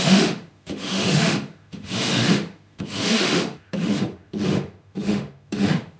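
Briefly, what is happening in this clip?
Surform rasp shaving the cut edge of plasterboard along an arch, a run of scraping strokes.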